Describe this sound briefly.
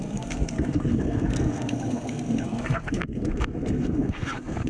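A scuba diver's regulator breathing underwater.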